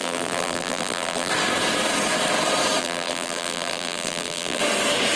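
Eurocopter EC135 helicopter running on the ground: a steady turbine whine over the rush of its rotors.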